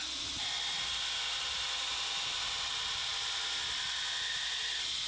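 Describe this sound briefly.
Belt grinder running with a steel knife blade held against its abrasive belt: a steady grinding hiss. The hiss changes character abruptly several times.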